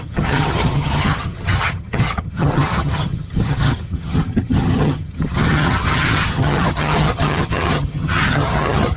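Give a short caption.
Repeated, uneven scrubbing and rubbing strokes on fabric car-seat upholstery.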